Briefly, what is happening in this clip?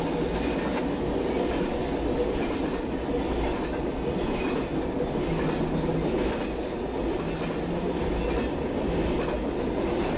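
Norfolk Southern double-stack intermodal freight train rolling past: a steady, loud rumble of container well cars with the clickety-clack of the wheels on the rails.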